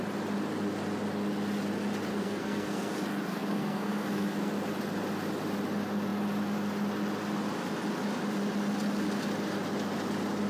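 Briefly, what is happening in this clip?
Craftsman LT2000 riding lawn tractor's engine running steadily at an even pitch while mowing, with the mower deck engaged.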